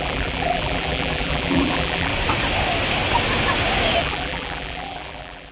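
Steady rushing outdoor noise with a few faint, short clucks from free-ranging chickens, the whole fading out near the end.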